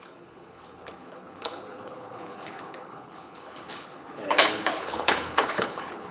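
Clicks and knocks of a power probe tester and its leads being handled at a car battery: a single sharp click about a second in, then a run of clattering knocks a little past the middle.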